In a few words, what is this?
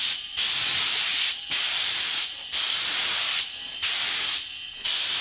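spray gun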